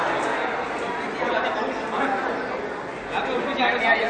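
Indistinct chatter of several people talking over one another, none of it clear enough to make out words.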